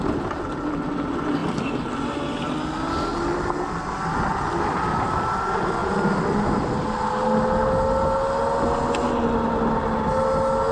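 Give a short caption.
Scooter motor running while riding, its pitch slowly rising and falling with speed, over steady wind and road rumble.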